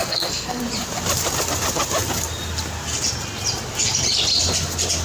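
Pigeons flapping their wings in short, repeated flutters while they crowd a hand to peck grain.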